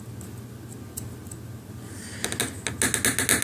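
A quick run of about ten light clicks over a second and a half, starting past the halfway point. A thin metal pick is ticking and scraping between the brass liners inside a Craftsman folding knife's handle as it digs out packed lint.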